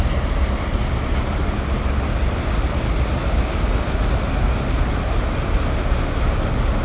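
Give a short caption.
The car ferry Kuniga's diesel engines running as the ship passes close by: a steady low drone with a hiss over it, growing gradually louder.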